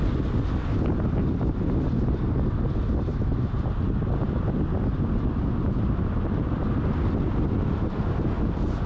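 Steady low rumble of wind and road noise from a moving car, with wind buffeting the microphone.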